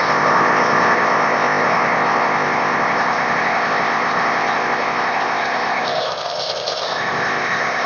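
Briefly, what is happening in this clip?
Philips HR7776 food processor motor running its citrus-press cone.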